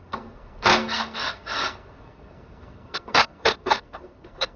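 Cordless impact driver spinning out oil pan bolts in a few short trigger pulls about a second in. From about three seconds in come sharp irregular clicks and knocks of tool and metal.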